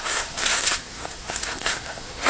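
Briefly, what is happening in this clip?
Trading-card packaging crinkling and cards rustling as a pack is opened and handled: irregular crackles and rustles.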